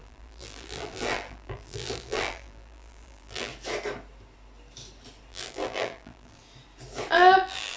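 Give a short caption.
Kitchen knife slicing a green bell pepper on a cutting board: a long run of short, irregular cuts and light knocks of the blade on the board, a few strokes at a time with short pauses between.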